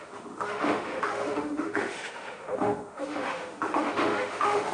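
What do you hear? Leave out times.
A metal spoon scraping and clinking against the sides and bottom of a stainless steel pan in quick, irregular strokes as warm milk is stirred continuously while milk powder is added, to keep lumps from forming.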